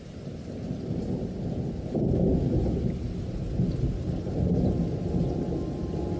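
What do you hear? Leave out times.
Wind buffeting the microphone.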